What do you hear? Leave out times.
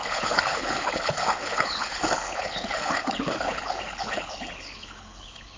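A Rottweiler and a pit bull splashing as they wade and play through shallow stream water. The splashing comes in bouts, with a few short lulls.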